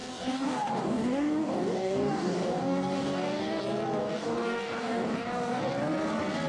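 Several autocross race cars' engines running hard on a dirt track, their overlapping engine notes rising and falling continuously as the cars accelerate and lift off.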